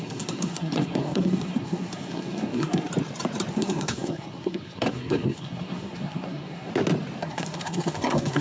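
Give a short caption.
A sponge scrubbing a wet, soapy knobbly mountain-bike tyre.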